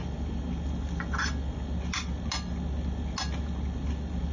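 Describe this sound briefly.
Metal spoon and fork clicking and scraping against a plate while eating, about six short sharp clicks at irregular intervals over a steady low hum.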